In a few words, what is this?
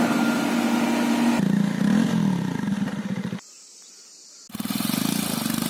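engine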